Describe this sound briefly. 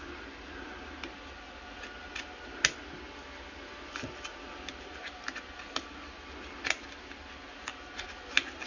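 Scattered small plastic clicks and taps at irregular intervals as a plastic phone clamp is handled and fitted onto a flexible tripod's ball head.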